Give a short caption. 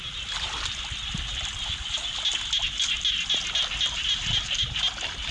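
Muddy floodwater trickling and splashing as hands work in the shallow water and handle a mesh net. Behind it, a steady high-pitched trilling of night insects runs throughout.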